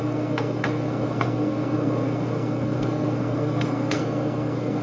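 A steady mechanical hum from a kitchen appliance, with about six sharp clinks of a metal spoon against a frying pan as the food in it is stirred.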